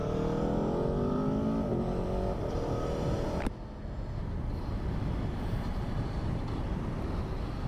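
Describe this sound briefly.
Aprilia Tuono V4 1100's V4 engine running under way, heard from the bike.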